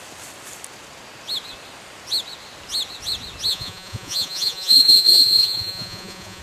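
Dog-training whistle blown in a string of short chirping toots, ending in three loud, quick blasts about four and a half seconds in. This is the comeback whistle calling a Boykin spaniel back from the bumper pile.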